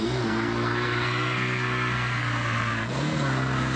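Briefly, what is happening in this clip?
Car doing a burnout: the engine is held at steady high revs while the spinning rear tyres hiss and squeal.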